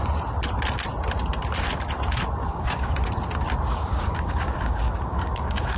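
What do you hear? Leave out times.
Aluminium foil over a roasting tray crinkling and rustling as gloved hands handle it, in many small irregular crackles.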